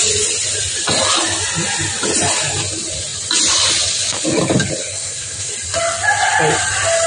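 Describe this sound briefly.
A metal spatula scraping and knocking against a steel wok as chicken stomachs are stir-fried, with sizzling underneath.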